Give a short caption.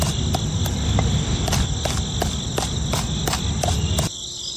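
Insects chirring steadily in a high, pulsing chorus.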